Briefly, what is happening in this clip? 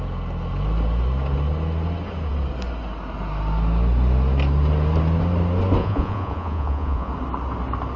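Engine, tyre and wind noise heard from inside an open-top convertible driving at low speed. The engine pitch rises several times as the car accelerates through the gears and falls back between.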